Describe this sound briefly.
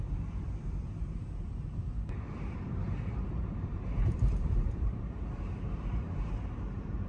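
Car interior noise: a steady low rumble of engine and road noise heard from inside the cabin, with scattered brief clicks and knocks.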